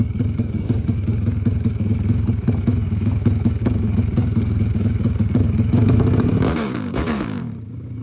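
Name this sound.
motorcycle engine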